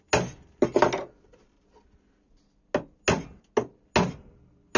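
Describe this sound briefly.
Hammer driving small nails into the wooden shelf pieces.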